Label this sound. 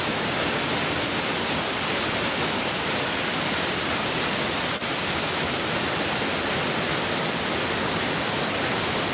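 waterfall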